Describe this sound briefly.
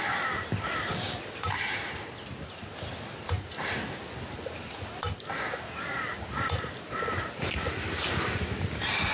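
A blade chopping raw meat against a wooden block.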